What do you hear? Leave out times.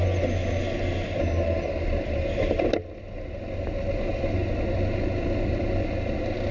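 Engine of a small open vehicle running as it is ridden, with wind rush.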